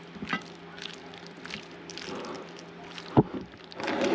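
Hand tossing raw, seasoned shrimp and lobster meat in a plate: soft wet squishing with small clicks. A sharp knock comes a little over three seconds in.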